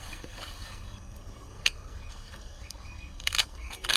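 Sharp wooden knocks of firewood sticks being handled and struck: one about two seconds in, a quick pair a little later and one more near the end. Birds call faintly between them.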